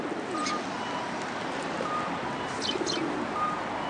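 Eurasian tree sparrows giving short, high, falling chirps, a few times, over the low cooing of a pigeon.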